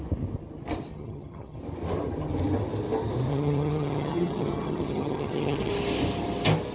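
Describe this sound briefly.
Diesel tipper lorry's engine revving to raise its tipping body.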